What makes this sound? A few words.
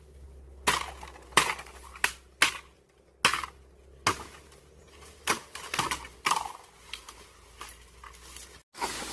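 bamboo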